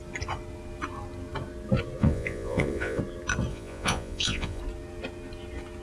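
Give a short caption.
Someone eating ramen: chopsticks and a spoon click and tap irregularly against the bowl, with slurping in between.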